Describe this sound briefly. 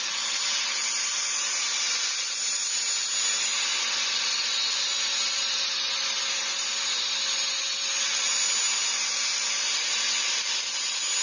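Small handheld angle grinder running steadily, its disc grinding a small metal part: a constant motor hum under a high grinding hiss.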